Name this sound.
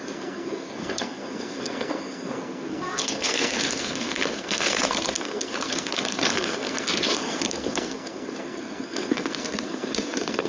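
paper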